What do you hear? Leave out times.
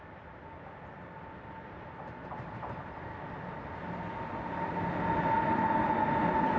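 A Newag Dragon E6ACTab electric locomotive approaching with a freight train of tank wagons.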